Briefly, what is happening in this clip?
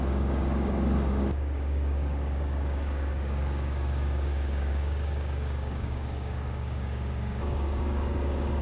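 Skid-steer loader's engine running steadily under load.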